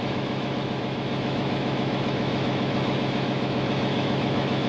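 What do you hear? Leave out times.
Ship's engine-room machinery running: a steady mechanical hum and hiss.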